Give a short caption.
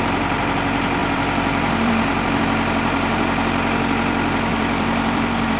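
Case 580M backhoe's four-cylinder diesel engine running steadily at idle, its tone swelling slightly now and then.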